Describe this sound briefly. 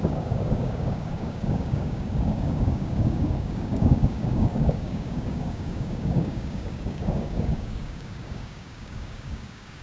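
Thunder.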